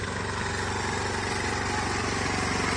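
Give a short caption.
Ride-on lawn mower's engine running steadily as it drives slowly along, growing slightly louder as it approaches.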